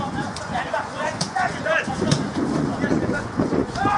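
Voices of players and spectators calling out across an open football pitch, none of it clear speech, with wind buffeting the microphone. A few sharp knocks sound about a third and halfway through.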